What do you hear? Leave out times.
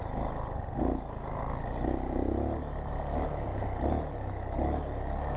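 Four-stroke dirt bike running along a sandy trail, its engine rumble mixed with wind on the microphone, and a series of knocks and rattles as it rides over bumps.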